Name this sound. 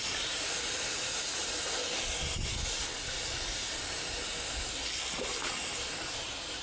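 water tap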